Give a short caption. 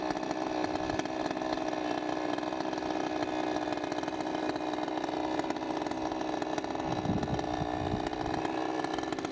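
Petrol chainsaw idling steadily.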